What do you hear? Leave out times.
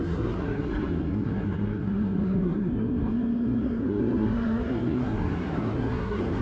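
Race truck engine heard from inside the cab, revving high down the straightaways and dropping in pitch as the driver lifts for each turn.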